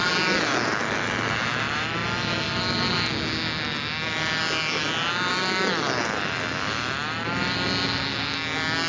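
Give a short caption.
Miniature diesel engines of 1950s rail-track model racing cars running at high revs with a high-pitched buzz.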